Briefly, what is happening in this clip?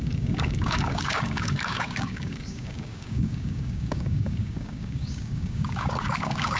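Water sloshing and splashing in uneven clusters of strokes, over a steady low rumble.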